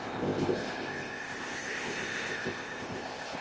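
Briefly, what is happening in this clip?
Boeing 737-700's CFM56-7B jet engines running at low taxi power as the airliner turns and taxis: a steady jet rumble.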